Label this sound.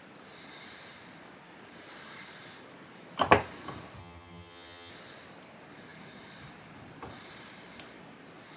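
breathing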